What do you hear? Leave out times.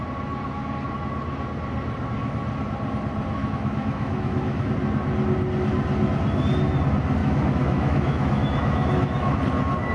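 Diesel locomotive approaching slowly at the head of a goods train of tank wagons, its engine running steadily with a low rumble that grows gradually louder, and brief thin high squeals from the wheels.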